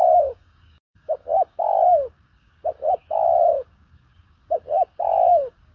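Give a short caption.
Spotted dove cooing: a short phrase of coos.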